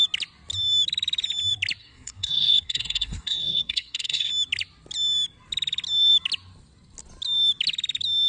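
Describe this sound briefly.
Ashy tailorbird (prenjak) singing.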